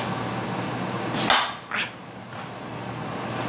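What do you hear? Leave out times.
A kitchen knife coming down on a plastic cutting board while slicing green vegetables.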